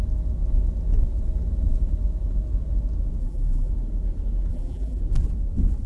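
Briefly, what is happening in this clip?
Car cabin noise while driving: a steady low rumble of engine and tyres on the road.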